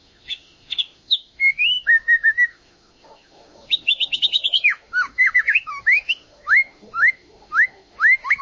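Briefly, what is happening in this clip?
White-rumped shama (murai batu) singing in bursts of fast, varied whistled and chattering notes, with short pauses between phrases.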